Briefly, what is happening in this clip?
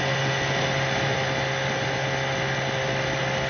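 A 25 horsepower Mercury outboard runs under way, its ignition coil newly replaced.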